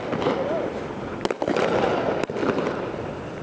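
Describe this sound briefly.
Fireworks going off overhead.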